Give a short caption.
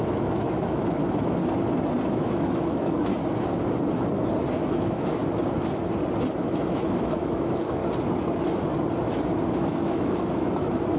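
Class 37 diesel locomotive's English Electric V12 engine working steadily under load as the train runs along, heard from an open window on the moving train, with the wheels clicking over the rail joints.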